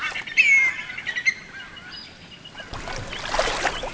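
Birds calling, a few short falling whistled notes and chirps, then from about three seconds in the splashing rush of creek water being scooped up by hand.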